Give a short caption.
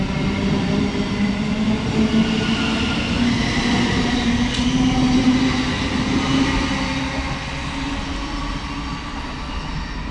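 Thameslink Class 700 electric multiple unit pulling away from the platform. Its traction motors give a whine of several tones that climb steadily in pitch as it accelerates, over a low rumble.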